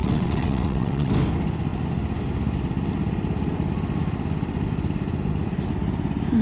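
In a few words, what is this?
kart engine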